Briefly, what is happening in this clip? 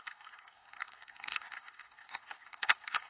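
Laparoscopic needle holder and grasper clicking and scraping while suturing in a box trainer, sped up five-fold into a rapid, faint run of sharp clicks and rustles.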